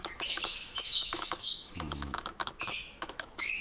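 Small birds chirping in short, high calls, several times over, with sharp little clicks and taps from a small plastic vial being handled.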